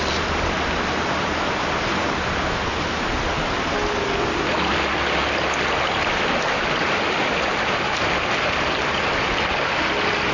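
Rushing water of a mountain stream: a loud, steady hiss of flowing water.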